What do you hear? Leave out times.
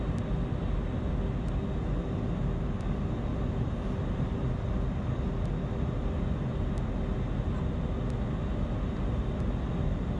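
Steady jet airliner cabin noise in flight: engine and airflow roar, heavy in the low end, with a steady hum running under it.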